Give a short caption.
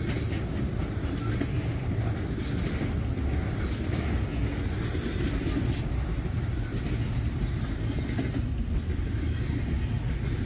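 A train rolling past with a steady heavy rumble of wheels on rail, and sharper clicks in the later part as the wheels cross rail joints.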